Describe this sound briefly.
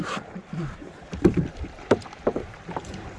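Scattered knocks and clicks of fishing tackle and hands on a small boat, over a steady wash of water and wind.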